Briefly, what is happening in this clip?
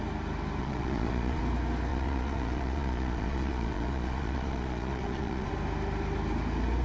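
Shacman dump truck's diesel engine running while the hydraulic tipper raises the body to dump a load of soil; the engine speed shifts up and down several times.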